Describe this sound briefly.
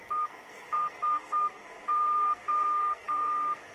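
Morse code (CW) signal received on a WWII German Torn.Fu.b1 transceiver: a single beeping tone keyed on and off in dots and dashes over steady receiver hiss, spelling out a greeting and signal report from the other station.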